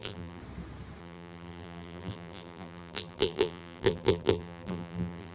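Metal parts of a cooler motor clicking against each other as the motor is handled during reassembly: six sharp clicks in two quick groups of three about halfway through, with a few fainter ticks before them.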